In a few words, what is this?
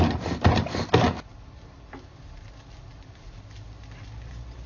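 food chopper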